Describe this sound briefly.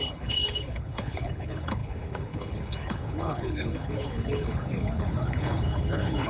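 A heavy knife chopping fish on a wooden log block.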